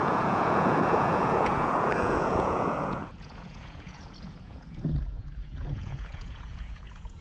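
Loud, steady rush of water tumbling over a rocky waterfall and rapids, cutting off suddenly about three seconds in. After that, a much quieter low rumble of wind on the microphone, with a few soft splashes of a paddleboard paddle dipping in calm water.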